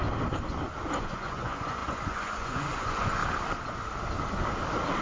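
Strong wind blowing on the microphone: a loud, steady rushing with a gusty low rumble.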